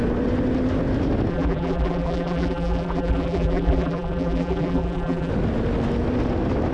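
Car accelerating hard: its engine note climbs in pitch near the start and again near the end, mostly buried under heavy wind rushing over an outside-mounted microphone.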